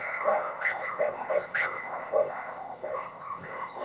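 Two Belgian Malinois barking repeatedly, about two to three barks a second, with a lower and a higher-pitched bark overlapping: guard barking at a helper in protection work.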